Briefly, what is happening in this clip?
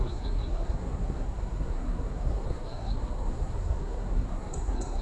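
Outdoor ambience: a steady low rumble, with small birds chirping and calling in short, high phrases throughout.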